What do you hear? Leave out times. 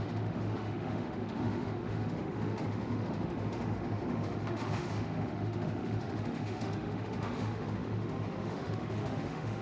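Straw briquette machine running as it presses straw into briquettes: a steady, loud mechanical drone with a low hum of several tones. Occasional sharp knocks and clanks come through.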